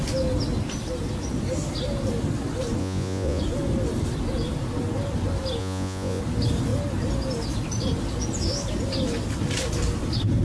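A dove cooing over and over in a repeated low phrase, with small birds chirping high above it. A low rumble runs underneath, with a brief loud low thump near the end.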